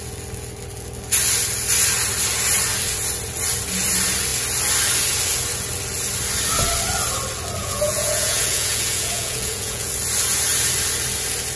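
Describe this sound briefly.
Pesarattu (green gram dosa) batter sizzling on a hot dosa tawa as it is ladled on and spread in circles with the back of the ladle.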